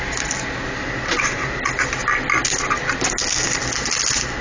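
Handling noise: a quick run of small clicks and crackles that starts about a second in and is busiest near the end, over a faint steady hiss.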